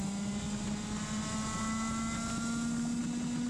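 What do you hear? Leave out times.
Racing kart engine heard from on board at race pace, its note climbing steadily as the kart accelerates and dropping away when it slows for corners, several times over.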